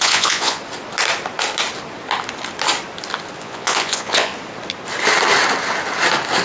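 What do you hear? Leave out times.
Small clover-shaped candies and their plastic pouch handled in a cardboard box.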